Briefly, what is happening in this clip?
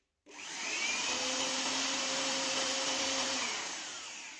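Jakmister handheld electric air blower running loud in bursts. The motor whine rises as it spins up and falls away as it coasts down.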